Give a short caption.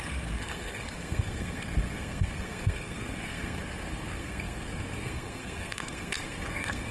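Kayak paddling on a slow, shallow river: quiet splashing and dripping of paddle strokes and water moving past the kayak.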